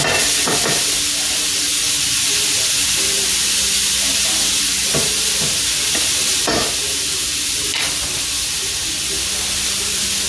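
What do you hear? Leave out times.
Sliced mushrooms and onion sizzling steadily in a frying pan on a gas burner, a cooking utensil stirring them and knocking against the pan now and then.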